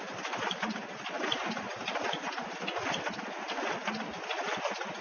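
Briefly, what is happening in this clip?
Automatic bottle-feeding carton packing machine running: a steady, dense clatter of rapid clicks and knocks from its moving parts.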